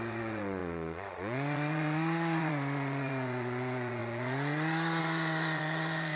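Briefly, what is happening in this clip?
Chainsaw idling.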